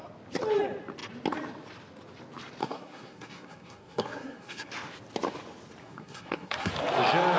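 Tennis rally on a clay court: a string of racket strikes on the ball, about a second apart, over a hushed crowd. Near the end the crowd breaks into cheering and applause as the point is won.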